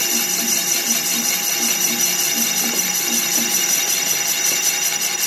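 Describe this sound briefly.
Lathe turning a cast-iron tractor brake drum, the cutting tool scraping across the spinning drum's face.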